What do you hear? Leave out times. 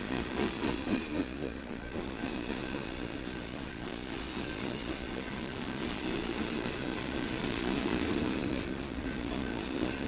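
Freight train of covered hopper cars rolling past, a steady rumble of steel wheels on rail with occasional clicks over the rail joints.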